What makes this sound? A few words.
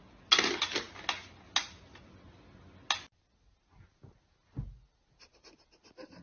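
metronome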